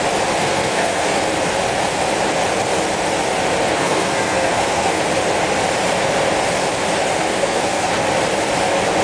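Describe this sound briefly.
Compressed-air spray guns and spray-booth equipment running in a spray-chrome booth: a steady rushing noise with a low hum underneath, unchanging throughout.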